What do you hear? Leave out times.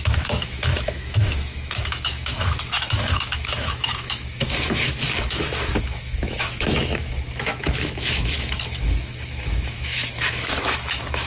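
Irregular light clicks and taps of a rubber brayer and plastic stencil on a gel printing plate, with craft tools handled on the work table. A low steady hum runs underneath.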